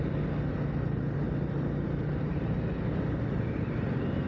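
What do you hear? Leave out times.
Motorcycle riding at a steady cruise, the engine holding an even low note under a constant rush of wind noise on the helmet microphone.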